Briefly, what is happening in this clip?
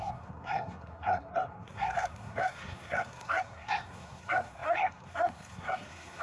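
Rabbit hounds giving tongue while running a rabbit's track.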